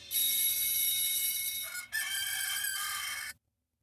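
A rooster crowing: one long crow in two parts, with a brief break about two seconds in, cut off sharply near the end.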